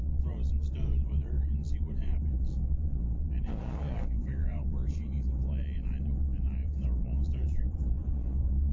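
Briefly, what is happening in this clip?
A man talking inside a moving car's cabin, over a steady low rumble of road and engine noise.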